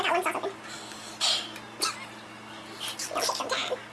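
People eating chicken nuggets, making short muffled mouth and voice sounds while chewing. There is a breathy rush about one and a half seconds in and a light click about two seconds in.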